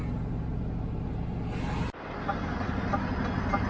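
Delivery vehicle's engine and road noise heard inside the cab, steady and low. After a cut about two seconds in, the engine hum goes on with a light, regular ticking a little under two times a second.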